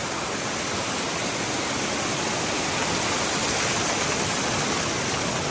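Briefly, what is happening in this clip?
Waterfall.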